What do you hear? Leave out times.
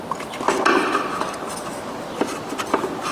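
Hands working on engine parts under the bonnet: scattered clicks, taps and knocks of plastic caps, a funnel and tools being handled.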